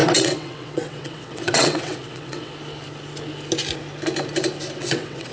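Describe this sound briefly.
Metal spoon scraping frost off the inside of a freezer, in repeated rasping strokes.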